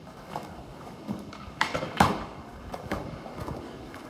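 Skateboard clacking on concrete: several sharp pops and slaps of the board and wheels hitting the ground, the loudest two close together about two seconds in.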